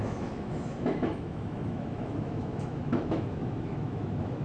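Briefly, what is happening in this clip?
313 series electric train running on the rails, heard from the cab.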